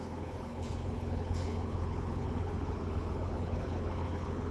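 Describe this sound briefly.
A Mack concrete pump truck's diesel engine running steadily to drive its Schwing pump.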